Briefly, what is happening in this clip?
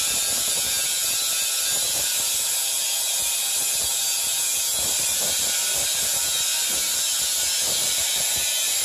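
Makita GA4040C 100 mm variable-speed angle grinder cutting through a steel section with an abrasive disc: a loud, steady, high, hissing grind of the disc biting into the metal.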